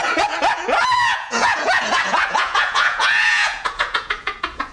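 Excited human screaming and shrieking, the pitch swooping up and down, breaking into quick short yelps near the end.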